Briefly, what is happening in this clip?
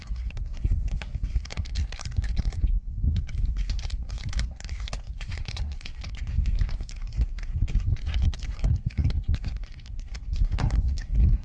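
Cat chewing a raw quail head right at the microphone: irregular wet crunches and cracks of small bones.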